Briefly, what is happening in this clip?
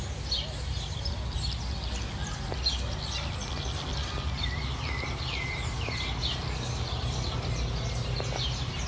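Small birds chirping and calling, many short quick notes throughout, over a steady low rumble.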